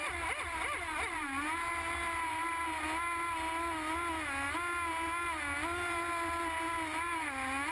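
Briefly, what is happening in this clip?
Nitro RC boat's two-stroke glow engine running close up, its pitch wavering up and down a few times.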